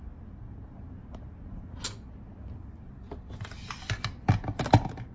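A run of light plastic clicks and knocks as the lid of a small blender is fitted onto its jar, loudest a little before the end.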